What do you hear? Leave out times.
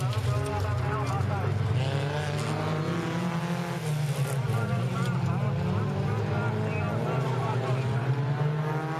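Engines of several folkrace cars racing on a dirt track, their revs rising and falling over and over as the cars accelerate and slow for corners.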